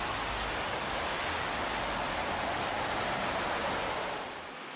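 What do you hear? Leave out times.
Heavy typhoon rain pouring down in a steady hiss.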